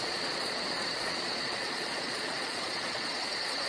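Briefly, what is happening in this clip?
Night chorus of crickets and other insects.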